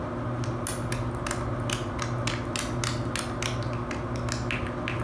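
A quick run of light clicks, about four a second, starting about a second in and stopping near the end, over a faint steady hum.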